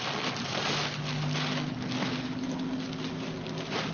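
A large black plastic bag holding a deflated inflatable boat, rustling and crinkling in repeated surges as it is shifted and lifted, over a steady low hum.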